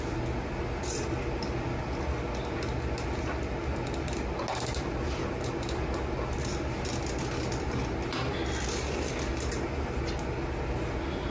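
A slicker brush rustling through a dog's long coat over a steady low room hum, with two short sharp sounds, one about five seconds in and a louder one near eight seconds.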